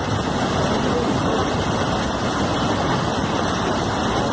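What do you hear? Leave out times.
Muddy floodwater of a swollen river rushing and churning past in a steady, loud wash of noise.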